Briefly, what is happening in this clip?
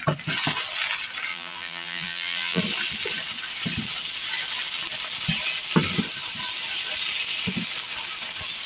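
Sliced potatoes sizzling in hot oil in a skillet while a slotted spatula turns them, scraping and knocking against the pan.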